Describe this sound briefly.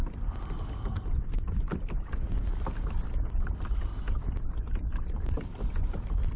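Kayak moving across choppy water: water lapping and slapping against the hull in many small splashes, over a steady low wind rumble on the microphone.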